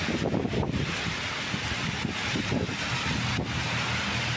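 Strong typhoon wind gusting against the phone's microphone, with rain hissing on a wet road and traffic passing.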